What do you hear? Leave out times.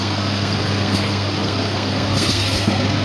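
Automatic bottle filling and capping machine running: a steady motor hum under a constant hiss.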